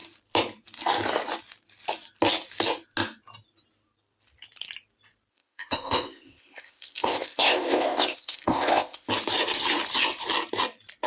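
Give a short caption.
Steel spoon stirring and scraping thick flour batter around a metal bowl in repeated short strokes, with a few sharp clinks of the spoon against the bowl.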